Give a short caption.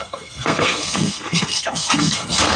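A CRT television set being dragged and turned on a wooden workbench.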